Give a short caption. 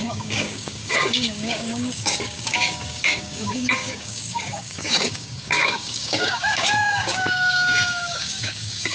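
A spatula scraping and knocking against a steel wok as diced meat with garlic and onion is stir-fried, with steady sizzling.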